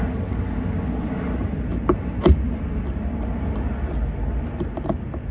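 Screwdriver prying at a car's A-pillar trim panel, held by tight metal retaining clips: faint scraping and ticking, with one sharp click about two seconds in, just after a smaller one.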